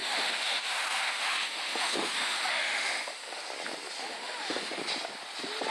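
Skis scraping and hissing over packed, ridged snow while the skier descends, a crackly rush that is loudest for the first half and then eases off.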